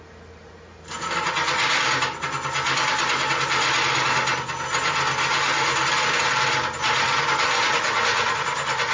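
Wood lathe's hollowing tool, fitted with a carbide cutter, cutting the inside of a spinning wood blank. The motor hums quietly at first, then the cut sets in about a second in as a loud, rapidly pulsing scraping. It eases briefly between passes and stops near the end.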